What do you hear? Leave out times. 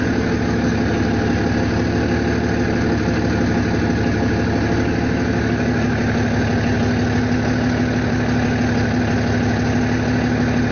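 Chongqing Cummins diesel engine of a 500 kVA generator set running steadily at idle just after starting, loud because it runs without an exhaust muffler.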